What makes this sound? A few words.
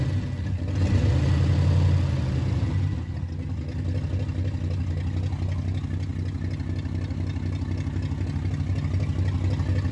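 truck engine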